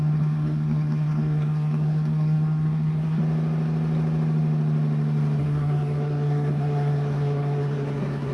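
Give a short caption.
Outrigger boat's engine running steadily under way.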